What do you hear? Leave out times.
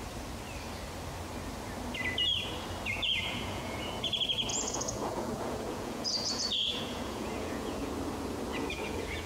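Evening songbirds singing.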